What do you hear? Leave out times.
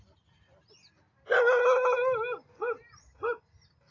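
Loud animal calls in five short runs, each a quick series of strokes.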